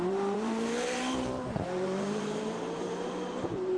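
McLaren 570GT's twin-turbo V8 accelerating hard, its note climbing in pitch through the gears, with two quick upshifts, about one and a half seconds in and near the end, each dropping the pitch before it climbs again.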